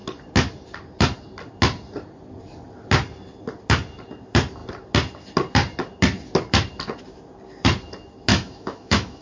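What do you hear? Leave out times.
Basketball dribbled on concrete paving slabs.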